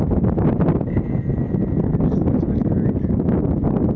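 Wind buffeting a phone's microphone outdoors: a loud, continuous low rumble.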